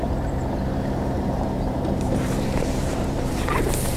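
A faint, steady low drone of a distant motor. Near the end there is a light rustle and a few small clicks as the fishing pole is handled.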